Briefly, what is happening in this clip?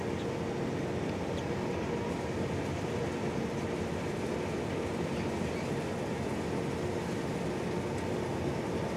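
CLAAS Lexion 7500 Terra-Trac combine's Mercedes-Benz OM470 six-cylinder diesel and threshing machinery running steadily, heard from the cab.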